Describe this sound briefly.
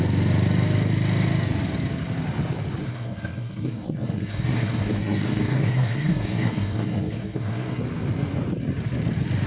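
Motorcycle engine running under way, its note swelling and easing several times as the throttle opens and closes.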